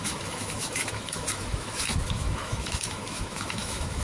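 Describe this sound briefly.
Paper crinkling and rustling as white packing paper and a folded paper instruction manual are pulled out and unfolded by hand, with many sharp crackles throughout.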